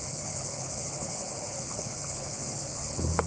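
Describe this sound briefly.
Steady high-pitched chorus of insects.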